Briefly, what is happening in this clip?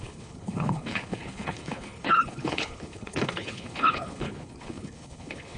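Mountain bikes ridden over rocky ground: irregular clattering and knocking of wheels and frames on rock, with a few short high chirps.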